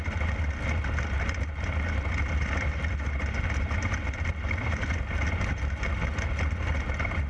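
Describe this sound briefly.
A 360 sprint car's V8 engine running at racing speed, heard from on board the car. It makes a steady, deep drone with no big swings in revs.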